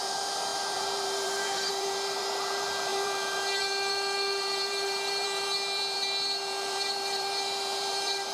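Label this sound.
router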